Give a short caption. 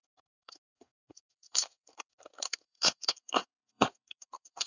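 Eating sounds: irregular soft clicks and smacks of chewing with the mouth and fingers tearing luchi, puffed fried bread.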